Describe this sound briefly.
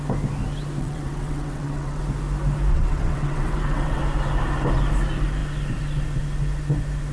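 Marker pen writing on a whiteboard.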